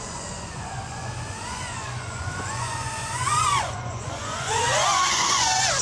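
BetaFPV Pavo 35 3.5-inch cinewhoop quadcopter's brushless motors whining, the pitch rising and falling with the throttle. It grows louder twice as it flies in close, then cuts off suddenly near the end as it lands.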